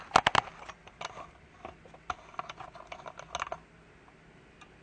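A quick cluster of sharp clicks and knocks in the first half second, then scattered lighter clicks until about four seconds in.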